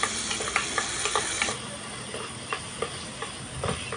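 Whole cherry tomatoes sizzling as they fry in hot oil in a clay pot. A spoon stirs them, giving irregular sharp clicks against the pot. The high sizzling hiss drops off about two seconds in.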